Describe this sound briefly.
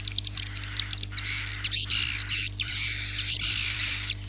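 Swiftlet roosting-call lure recording (suara inap): dense, high-pitched twittering of many swiftlets, with short hooked chirps in quick succession. It is played to draw swiftlets in to roost in a swiftlet house.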